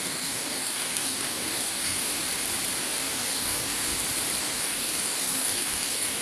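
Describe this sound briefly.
Water pouring steadily from an inflow pipe into a fish-farm tank: a continuous splashing rush with no breaks.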